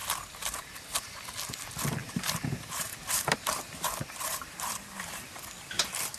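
Fingers scooping the wet seeds out of a halved ripe papaya: irregular soft clicks and taps, several a second, with a few duller knocks about two seconds in.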